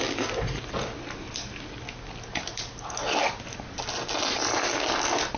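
Close-up eating sounds: boiled shrimp being peeled by hand, the shells crackling, mixed with wet chewing. The crackles come in scattered bunches and are fullest in the second half.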